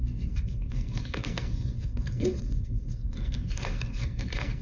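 Paper yarn label being slid off a cake of yarn and unrolled in the fingers: light, scattered paper rustles and crinkles.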